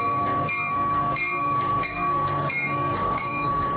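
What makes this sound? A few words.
train bell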